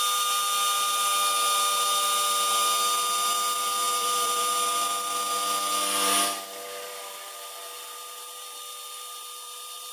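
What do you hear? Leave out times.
CNC router spindle at 18,000 rpm driving a single-flute carbide endmill through a 16 mm aluminium plate: a loud, steady whine with the hiss of the cut.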